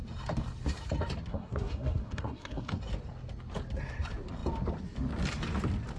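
Irregular clicking and knocking of fishing tackle and gear being handled on an aluminium boat, over a steady low rumble.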